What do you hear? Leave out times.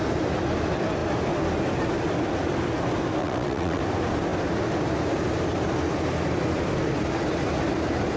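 Steady background hubbub of a crowded courtyard, an even wash of noise with no single sound standing out.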